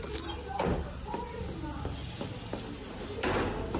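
Two sharp thumps, one about a second in and a louder one near the end.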